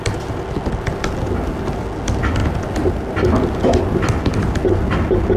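Laptop keyboard typing: irregular, quick keystroke clicks as a line of code is typed.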